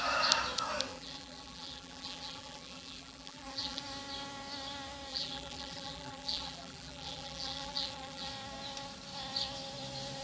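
Honeybee buzzing steadily as it forages in a flower. Faint high chirps repeat about once a second over it, and a brief louder burst of noise comes right at the start.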